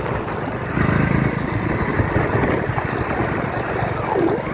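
Motorcycle engine running steadily while riding, getting a little louder about a second in.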